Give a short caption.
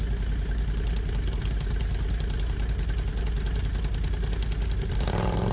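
ATV engines running.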